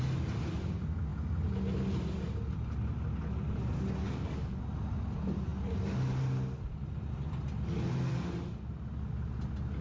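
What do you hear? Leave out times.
Truck engines running steadily while a stuck, loaded car hauler rig is being winched out.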